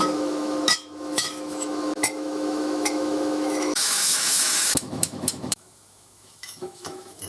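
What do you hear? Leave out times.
Arc welding on steel plate.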